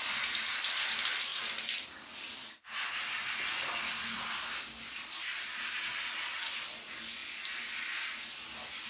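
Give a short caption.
Handheld shower head spraying a steady stream of water onto a wet dog in a bathtub.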